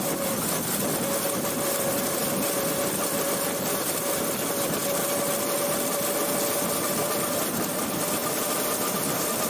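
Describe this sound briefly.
A 1904 Panhard et Levassor's 3.8-litre four-cylinder engine and drive running steadily at road speed, with a steady high whine held throughout.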